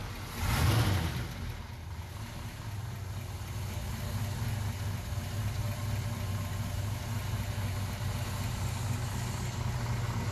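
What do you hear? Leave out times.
1969 Chevrolet Camaro's V8 engine idling steadily.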